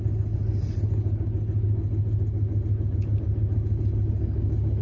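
Steady low rumble of a moving Indian Railways first AC passenger coach, heard from inside the compartment: the train running along the track at speed.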